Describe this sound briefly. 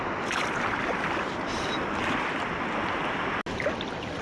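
Steady rush of river water around a wading angler, with a few small splashes and some wind on the microphone.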